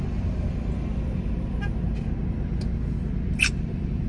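Steady low rumble of an idling vehicle engine, with a few faint short clicks and one sharper click about three and a half seconds in.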